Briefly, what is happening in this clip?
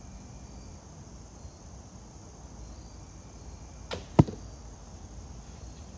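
A shot from an AF Ming asiatic horsebow with a feather-fletched carbon arrow.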